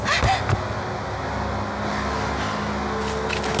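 A low, steady rumbling drone with long held tones, typical of a tense film-score build-up, with a short thump near the start and another near the end.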